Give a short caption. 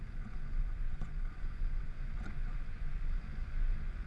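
Steady wind rush and low rumble on the microphone of a camera flying high in the air, with a steady mid-pitched drone behind it.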